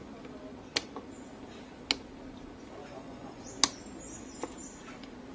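Cutters snipping the excess leads off soldered components on a circuit board: a handful of sharp clicks, three loud ones and two fainter, spaced about a second apart.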